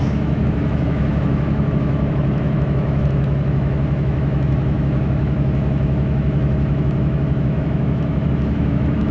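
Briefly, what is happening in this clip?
Mercedes-Benz Citaro facelift (O530) city bus engine running steadily on the move, heard from inside the passenger cabin as a low, even drone over tyre and road noise.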